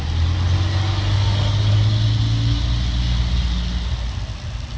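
Low engine rumble of a motor vehicle. It grows louder about half a second in and eases off again after about four seconds.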